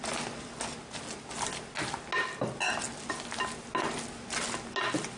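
A wooden spoon stirring custard-soaked bread cubes in a mixing bowl: soft, wet squelching, with irregular knocks and clicks of the spoon against the bowl.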